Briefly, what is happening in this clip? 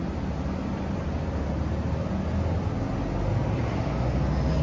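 Inside a 2004 NABI 40LFW transit bus under way: its Detroit Diesel Series 50 diesel engine and Allison automatic transmission run with road noise.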